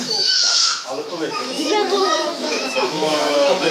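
Many people talking at once in a crowded room, a dense hubbub of overlapping voices, with a high-pitched voice standing out about half a second in.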